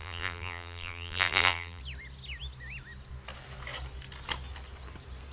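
Plastic toy vehicles being handled and swapped: scattered clicks, with a louder clatter just under one and a half seconds in. Birds chirp repeatedly in the background over a steady low hum.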